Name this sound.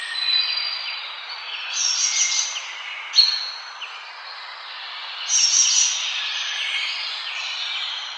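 birds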